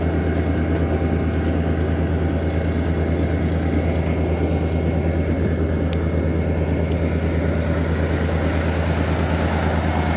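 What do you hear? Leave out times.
Diesel engine of a GMU-15 diesel-electric locomotive running under load as it climbs a grade, heard from inside the cab as a steady low drone over an even hiss of running noise.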